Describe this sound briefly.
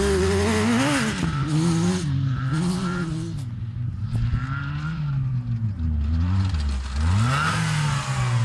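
Off-road buggy engine revving and dropping over and over as it is driven hard.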